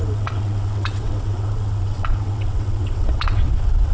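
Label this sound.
turkey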